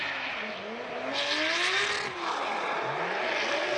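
2JZ straight-six engine of a GR86 drift car revving up and down as it drifts, its note rising and falling several times. The rear tires screech through the slide, loudest about one and a half seconds in.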